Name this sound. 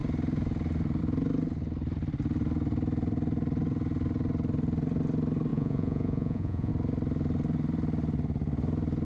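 vehicle engine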